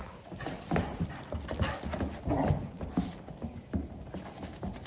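Two English Springer Spaniels play-wrestling on a rug: irregular scuffling, paw steps and light bumps.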